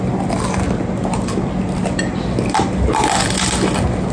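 Crusty bread crunching as it is bitten and torn, in a few short crackly bursts around three seconds in.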